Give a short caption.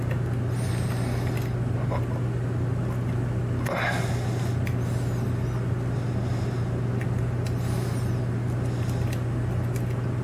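Lock pick clicking against the pins of a Scandinavian oval pin-tumbler lock cylinder.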